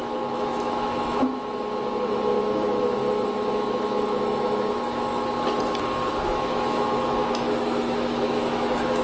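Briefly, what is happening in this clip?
Milling machine spindle running in back gear, a steady gear whine, while a countersink is fed down into soft copper.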